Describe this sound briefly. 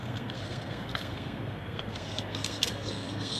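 Paper being cut with scissors and handled.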